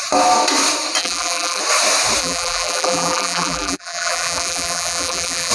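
Ground chili paste sizzling in hot oil in a wok, stirred with a metal spatula that clicks and scrapes against the pan a few times. The sizzle cuts out for a moment about four seconds in.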